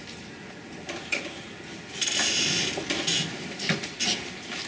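Computer keyboard being typed on: a run of irregular clicks and clatter, busiest a little past two seconds in.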